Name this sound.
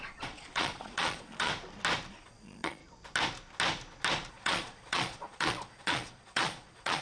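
hammer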